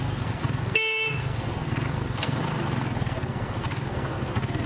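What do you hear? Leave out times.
Small motorcycle engine of a sidecar tricycle running steadily in stop-go city traffic, its pitch shifting a little with speed.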